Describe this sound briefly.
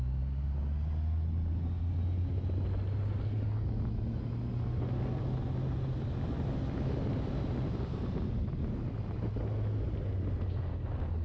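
Motorcycle engine under way.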